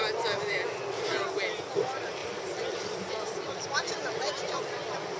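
Several people talking indistinctly over a steady background noise.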